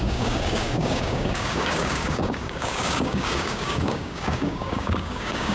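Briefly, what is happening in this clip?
Rummaging through a bin of returned merchandise: cardboard boxes and plastic-wrapped packages being shifted and knocked together, with many irregular knocks and rustles.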